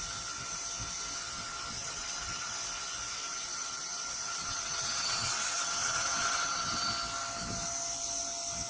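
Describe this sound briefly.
Steady electrical whine from the running laser diode module and its driver rig: one constant tone with a fainter overtone, over a light hiss.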